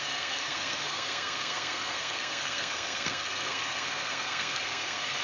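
Moulinex Supermix electric hand mixer running steadily, its beaters whisking a creamy mixture in a plastic bowl.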